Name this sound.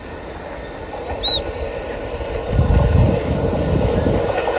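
steam train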